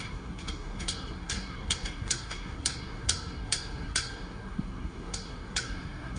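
Metal being struck over and over: sharp ringing taps about two a second, with a short pause midway, over a steady low rumble of traffic and site machinery.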